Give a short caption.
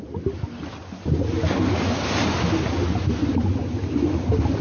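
Water washing and splashing in waves.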